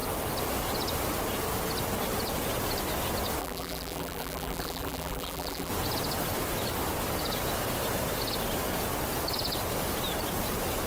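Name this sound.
bird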